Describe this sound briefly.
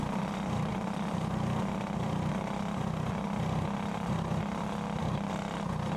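Onboard sound of a dirt-oval racing kart's engine running hard and continuously.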